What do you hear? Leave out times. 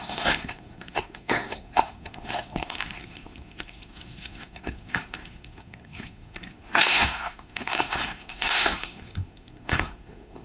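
Scattered small clicks and sticky crackles as slime tubs and pouches are handled.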